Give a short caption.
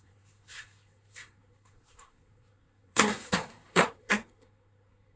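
Kitchen and bar items clinking and clattering as they are handled: a few light clicks.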